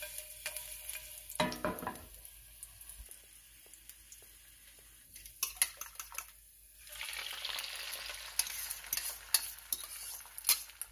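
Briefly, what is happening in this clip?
Garlic and egg frying in oil in a nonstick pan.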